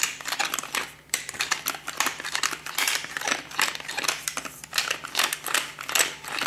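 Hand-twisted stainless-steel pepper mill grinding peppercorns: a rapid, crackling run of grinding clicks in short repeated twists.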